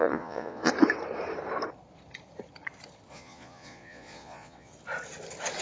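Lake water sloshing against rocks, with knocks and bumps of an inflatable kayak's hull against the stone as it comes in to shore. The sound drops abruptly about one and a half seconds in, then turns to faint clicks and, near the end, scraping and rustling as the kayak is hauled out of the water.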